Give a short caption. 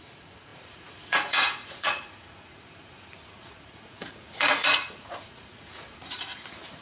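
Kitchenware clinking: a metal spoon against a stainless steel mixing bowl and glass bowls being knocked and set down on a marble counter.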